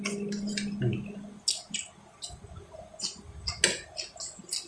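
A metal spoon clicks and scrapes against a plate while scooping rice, in a string of short, sharp clinks; the loudest comes near the end. A steady low hum runs under the first second and a half and then stops.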